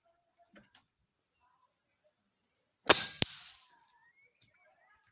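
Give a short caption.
A single shot from a PCP air rifle.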